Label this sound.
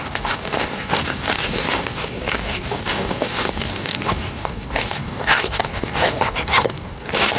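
dog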